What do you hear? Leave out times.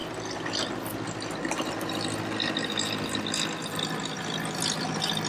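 Bait knife working through a mahi-mahi fillet with small crackling clicks, over a steady low hum and running water.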